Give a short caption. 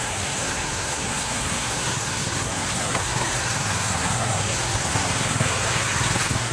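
Outdoor woodland ambience.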